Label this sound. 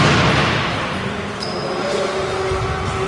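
basketball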